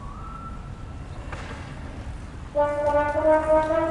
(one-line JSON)
{"title": "UCSB 22 Parking Lot, Santa Barbara, CA 93117美国 - Instrument Playing In Front Of School Parking Lot by Peixuan Liu", "date": "2019-10-18 15:20:00", "description": "Every time when I walk pass the passing lot, there are instruments playing. This time is the horn sound, with the bicycle, skateboards, people talking, and gull sound.", "latitude": "34.41", "longitude": "-119.85", "altitude": "17", "timezone": "America/Los_Angeles"}